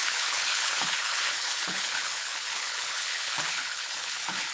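Fried chicken pieces, onion and capsicum sizzling in oil in a hot pan as they are tossed with a perforated steel spatula. The sizzle is steady, and the spatula scrapes through the pan a few times.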